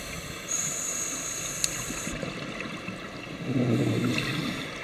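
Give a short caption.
Underwater sound of a scuba diver breathing through a regulator.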